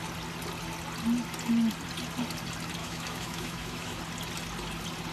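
Aquarium water trickling and pouring steadily, with a low steady hum underneath and a couple of short low hums about one and a half seconds in.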